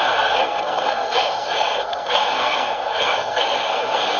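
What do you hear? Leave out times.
Onboard sound of a radio-controlled drift car: the electric motor and gears whine, rising and falling in pitch with the throttle, over a steady rushing noise. Voices murmur in the background.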